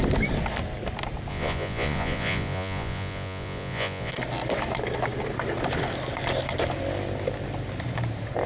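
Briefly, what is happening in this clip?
Kawasaki dirt bike engine running steadily at low revs, with scattered clicks, knocks and rattles as the bike goes over rough dirt.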